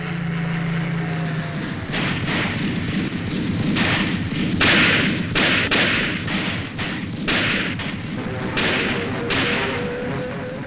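Rifle fire aimed at an aircraft: a ragged series of about a dozen loud shots and blasts, starting about two seconds in and thinning out near the end, over a steady low rumble.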